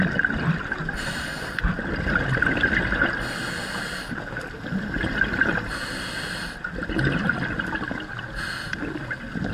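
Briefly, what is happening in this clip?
Scuba divers' exhaled regulator bubbles heard underwater.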